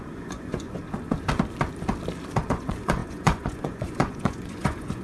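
Wooden spoon stirring macaroni and cheese in a saucepan, with irregular knocks and scrapes against the pot, a few a second.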